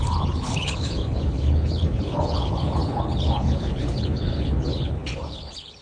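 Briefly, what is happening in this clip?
A few short, high peeps from ducklings over a low, steady background rumble.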